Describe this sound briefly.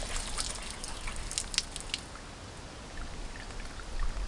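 Water trickling and dripping from the tap of a hanging plastic water bag into cupped hands and onto the ground.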